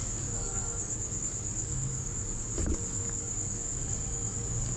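A steady, high-pitched trill that runs unbroken over a low background hum, with one small click about three seconds in.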